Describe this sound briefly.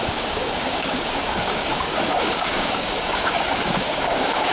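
Shallow stream running over rocks, a steady rush of water.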